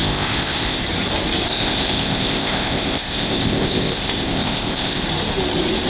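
Steady rushing background noise, like running water, with no clear events in it.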